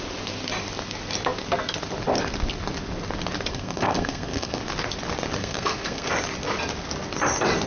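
Minced-meat kebabs on skewers sizzling over hot charcoal, with a steady hiss and scattered crackles and pops. A few louder knocks come near the end.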